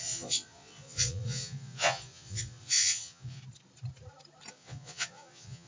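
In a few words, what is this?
metal hardware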